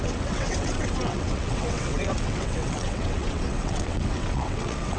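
Wind rumbling steadily on the microphone outdoors, with faint, indistinct voices of people talking in the background.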